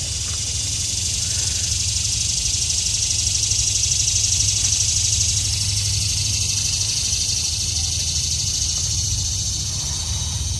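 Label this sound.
ambient noise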